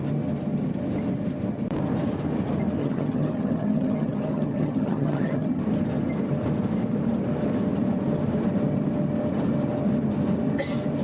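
Pilatus cog railway's electric railcar climbing the rack line, heard from inside the carriage: a steady rumble of the drive and running gear with a constant thin hum.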